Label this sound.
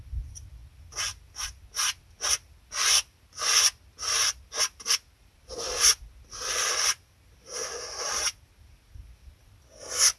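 palette knife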